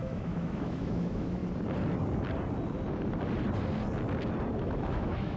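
Supercharged engine of a Kawasaki Jet Ski Ultra 310 running steadily under way, with wind buffeting the microphone.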